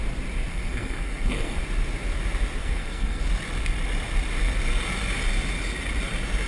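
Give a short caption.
Wind buffeting a bicycle head-cam's microphone, mixed with the rumble and rattle of the bike rolling over cobblestones.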